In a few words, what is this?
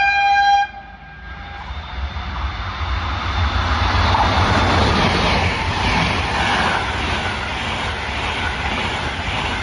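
train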